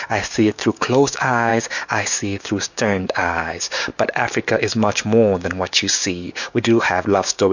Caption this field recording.
We made these recordings standing outside the dorm of my backpackers lodge, only a day before my departure from Lusaka back to London. We had recorded some poems with Peter earlier at Mulungushi and I had asked him to also record this poem, the first one I heard him recite at one of Bittersweet Poetry’s Open Mic sessions: “I see Africa through Hollywood’s eyes”…